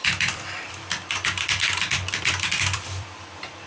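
Typing on a computer keyboard: a quick run of keystrokes lasting about three seconds, entering a file name, then a single click near the end.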